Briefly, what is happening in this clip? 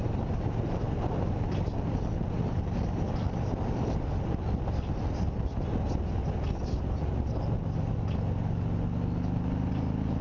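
Touring motorcycle engine running at a steady cruise under heavy wind rush on the microphone.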